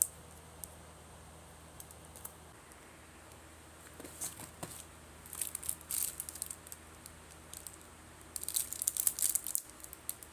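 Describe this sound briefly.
Order packing by hand: packaging crinkling and tearing in short spells, with scattered small clicks and taps of items being handled, over a low steady hum.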